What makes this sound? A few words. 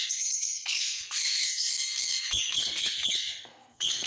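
parakeet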